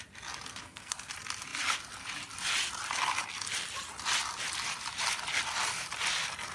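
Plastic toy dump trucks loaded with sand being pushed over sandy ground: a gritty scraping and crunching of wheels and grit, in irregular strokes.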